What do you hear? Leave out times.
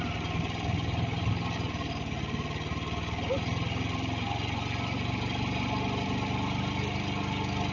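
9500-watt inverter generator's engine running on wood gas, its note shifting as the electric log splitter it powers draws and drops load.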